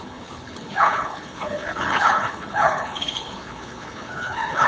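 Dogs barking: about four short barks spread over a few seconds, roughly a second or more apart.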